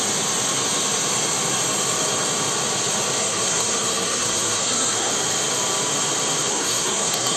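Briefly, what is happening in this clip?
Band sawmill running steadily, its blade sawing a wide board off a mahogany log.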